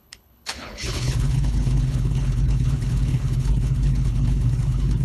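Small-block Chevy 350 V8 started from the newly wired ignition switch: a click, a brief crank about half a second in, then the engine catches and runs loud and steady for about four and a half seconds before it stops near the end.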